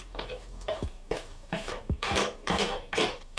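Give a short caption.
Metal spoon scraping and clinking against a disposable aluminium foil tray, with the foil crinkling, in many quick strokes as the tray is scraped clean.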